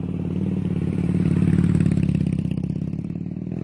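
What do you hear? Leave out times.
A motorcycle engine running with a rapid buzzing pulse.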